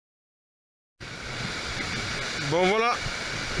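Total silence for about the first second, then the faint steady rush of a mountain stream running over rocks; a man's voice comes in near the end.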